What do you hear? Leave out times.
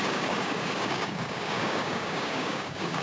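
Ocean surf and wind, a steady hiss.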